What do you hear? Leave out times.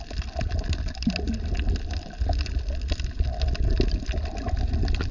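Water heard through an underwater camera while snorkeling: a muffled, steady low rumble of water moving around the submerged housing, with scattered short clicks and crackles.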